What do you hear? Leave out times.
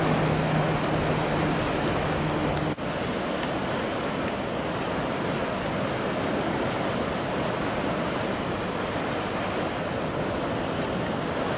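Steady rush of sea swell and breaking waves.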